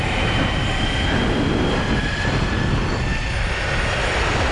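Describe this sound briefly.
Wind rushing over the camera microphone and tyre noise from a Vsett 10+ electric scooter riding at speed, with faint whining tones that rise and fall.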